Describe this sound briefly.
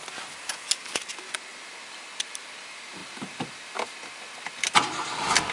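Scattered clicks and knocks of a car key and handling in a small car's cabin.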